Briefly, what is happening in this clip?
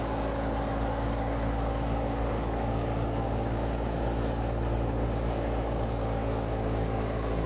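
Batala wheat thresher running steadily under load, a continuous engine and machinery drone as it threshes wheat and blows out the chaff.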